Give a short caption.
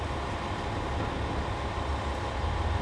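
Diesel railcars running in a station yard: a steady low engine rumble with wheel-on-rail noise and a few clicks.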